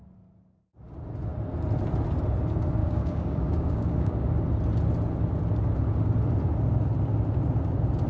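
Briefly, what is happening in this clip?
Mercedes-Benz Actros truck's diesel engine drone and road noise heard inside the cab while cruising on the highway, steady and loud.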